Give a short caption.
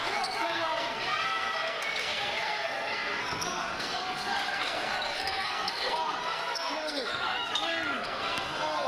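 Many overlapping voices of spectators echoing through a gym during a basketball game. A basketball bounces on the hardwood court.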